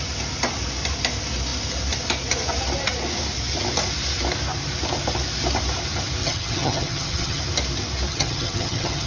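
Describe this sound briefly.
Millet noodles being stirred in a hot oiled pan: a steady sizzle under frequent clicks and scrapes of a utensil against the pan.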